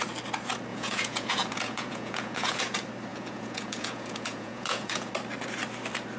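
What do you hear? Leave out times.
Irregular light clicks and crackles of a foam-board control surface with tape on it being handled and turned over in the hands.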